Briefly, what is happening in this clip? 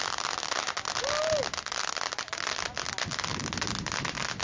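Ground fireworks going off: a dense, fast crackling of many small bangs over a steady hiss.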